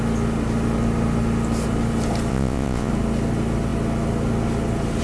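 Steady machine hum with a constant low tone, unchanging throughout, with a few faint clicks about one and a half seconds in.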